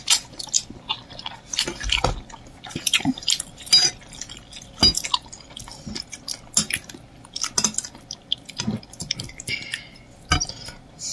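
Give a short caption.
Close-miked mouth sounds of a person eating Indomie instant noodles: wet chewing and slurping of noodle strands.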